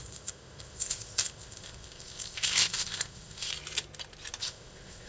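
Dry, papery onion skin crackling and tearing as it is peeled off the onion with a kitchen knife, in several short rustling bursts.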